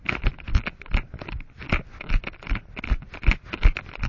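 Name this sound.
footsteps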